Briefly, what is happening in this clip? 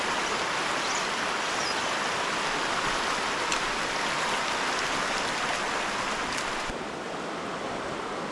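A small, fast mountain stream rushing over rocks: a steady, even rush of water.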